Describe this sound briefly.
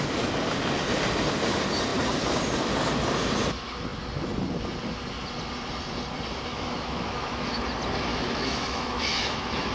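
Freight train passing close by.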